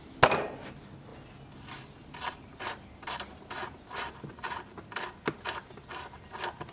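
Oil drain plug being unscrewed by hand from a Kohler K301 cast iron engine's crankcase. A sharp clack about half a second in, then short scraping strokes at a steady two to three a second, and two sharp clicks near the end.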